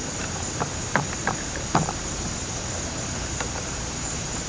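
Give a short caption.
Light, irregular metal clicks and clinks of an adjustable wrench and pliers working a bolt and nut.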